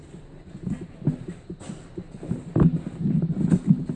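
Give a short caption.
Footsteps walking along the hard floor of a corrugated-steel-lined tunnel, an irregular run of short knocks.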